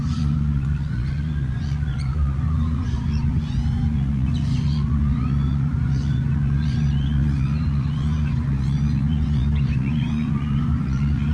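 Birds chirping over a steady low hum. Throughout, a siren wails slowly up and down, about once every five seconds.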